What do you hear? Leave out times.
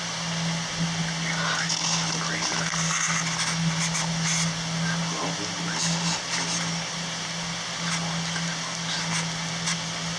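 A steady low hum runs throughout.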